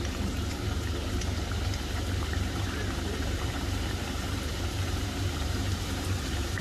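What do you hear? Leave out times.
Hot oil sizzling steadily around discs of rolled flour-and-semolina dough deep-frying in a pan at low-to-medium heat.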